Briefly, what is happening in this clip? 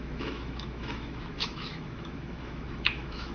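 Close-up chewing of a mouthful of crunchy fried food: soft wet crackles throughout.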